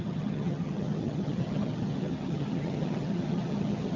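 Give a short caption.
Steady low rush of water and wind around a Hobie Adventure Island sailing kayak trimaran under way, with a faint steady drone underneath.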